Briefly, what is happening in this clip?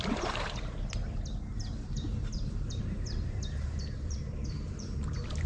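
Wind rumbling on the microphone, with a few brief rustles.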